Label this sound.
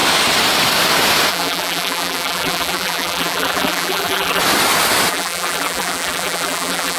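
waterfall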